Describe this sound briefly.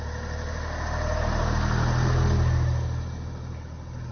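A Mercedes-Benz fire engine sounds two short horn blasts.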